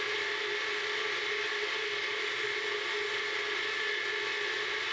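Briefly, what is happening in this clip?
BF20L Vario benchtop milling machine running steadily at 3200 rpm.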